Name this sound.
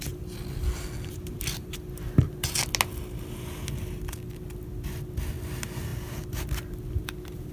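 paint scraper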